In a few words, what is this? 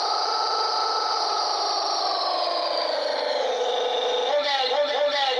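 singing voice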